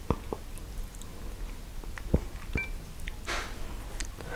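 Close-miked chewing of stir-fried noodles with seafood, with scattered wet mouth clicks and smacks.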